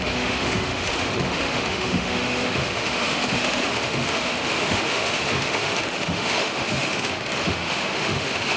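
Steady rain falling, with individual drops heard as many small ticks.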